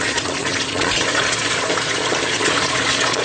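Half a chicken sizzling and crackling in hot oil in a stainless steel pot, with a dense spitting hiss that builds slightly about half a second in. The oil is too shallow to cover the chicken. A steady low hum runs underneath.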